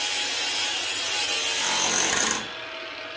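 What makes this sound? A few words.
angle grinder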